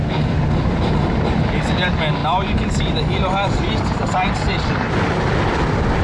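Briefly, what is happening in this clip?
Steady low rumble of wind and motors over open water, with short snatches of distant announcer speech over a public-address system.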